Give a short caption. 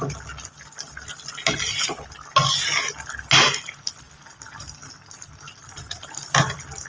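A spatula knocks and scrapes a few times in a pan of thick dhal and spinach curry.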